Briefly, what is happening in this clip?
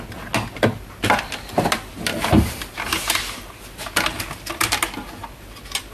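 Handling noise: irregular knocks, clicks and rustles as a plastic soundbar is shifted on a wooden desk and its power cable is plugged in.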